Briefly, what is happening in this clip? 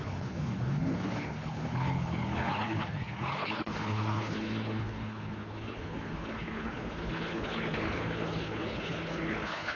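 The 2024 Corvette E-Ray's 6.2-litre LT2 small-block V8 revving hard while the car spins donuts on snow, its pitch rising and falling over and over.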